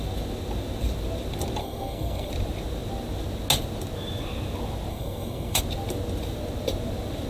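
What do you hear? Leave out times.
Sharp scattered clicks and light clatter of a laptop's metal screen hinge being fitted by hand and with pliers.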